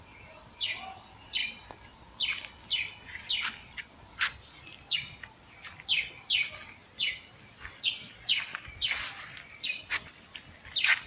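Birds chirping: a steady run of short, sharp calls sweeping downward in pitch, roughly two a second.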